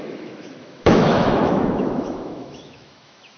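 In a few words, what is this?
rifle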